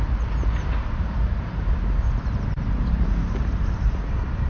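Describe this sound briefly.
Outdoor city-park ambience: a steady low rumble with faint, high, short bird chirps now and then.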